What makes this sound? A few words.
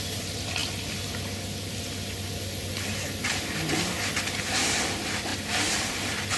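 groundbait mixing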